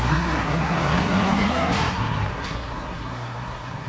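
McLaren MP4-12C Spider's twin-turbo V8 held at raised revs, then falling back to a steady idle about two and a half seconds in, with two short cracks around the drop.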